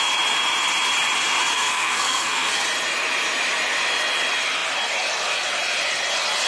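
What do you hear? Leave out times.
L'ange Max Volume hot-air brush, a blow dryer with a round brush head, running steadily: an even airy whoosh with a thin high whine over it.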